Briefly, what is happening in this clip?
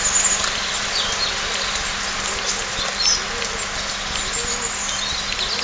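Guinea pigs chewing lettuce: faint, quick crunching clicks.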